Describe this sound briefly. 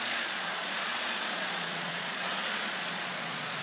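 Super stock pulling tractor's turbocharged diesel engine running flat out under load as it drags the sled.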